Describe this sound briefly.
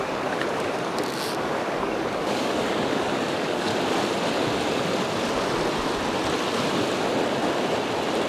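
River water rushing over rocks in a fast riffle, a steady, even rush.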